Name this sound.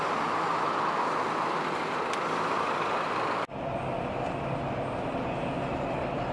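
bus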